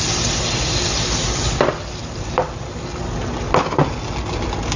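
Butter melting and sizzling in a hot nonstick frying pan. The sizzle thins out after about two seconds, and four short sharp clicks stand out in the second half.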